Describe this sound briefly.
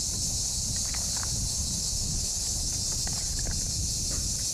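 Steady, high-pitched insect chorus.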